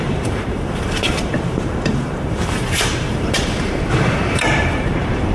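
A handful of sharp metallic clinks and taps from a hand tool working on the top cap of a backhoe's rotary swing cylinder, the loudest a little before the end, over a steady low hum.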